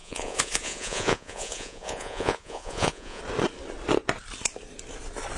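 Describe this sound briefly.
Shaved ice being bitten and chewed close to a clip-on microphone: a dense run of irregular crunches and crackles, mixed with a metal spoon scraping against a glass dish.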